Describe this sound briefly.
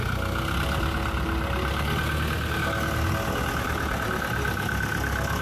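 Mahindra 475 DI tractor's diesel engine running at idle.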